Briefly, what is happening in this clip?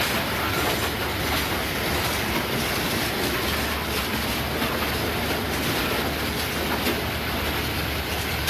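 Loaded Norfolk Southern iron ore train rolling past, a steady rumble of freight-car wheels with clickety-clack over the rail joints.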